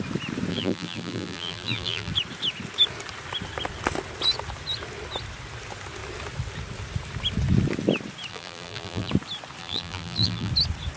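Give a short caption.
Newly hatched ducklings peeping, a run of short high chirps in quick series.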